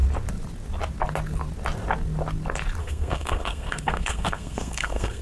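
Close-miked chewing of soft food, with many wet mouth clicks and lip smacks in an irregular run.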